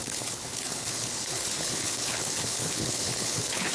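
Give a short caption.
Rice-and-herb mahshi stuffing cooking in broth in a pot on the stove, sizzling faintly with scattered small crackles and pops.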